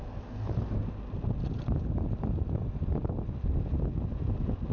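Loud, fluctuating wind rumble on the microphone of a body-mounted camera while a mountain bike is ridden down a paved road.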